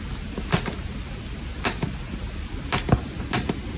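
About five sharp, single plastic button clicks at irregular intervals, from the buttons of an Acetech AC6000 airsoft chronograph being pressed to step through its stored shot readings.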